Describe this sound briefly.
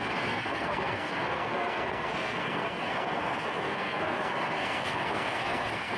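De Havilland Canada DHC-6 Twin Otter's two Pratt & Whitney PT6A turboprops running as the aircraft taxis close by.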